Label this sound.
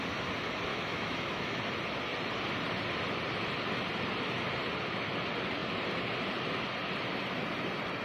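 rain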